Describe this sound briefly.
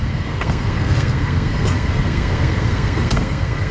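Cleaver chopping cooked meat on a wooden block.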